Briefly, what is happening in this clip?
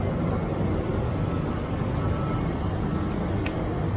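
City street traffic: a steady rush of road noise.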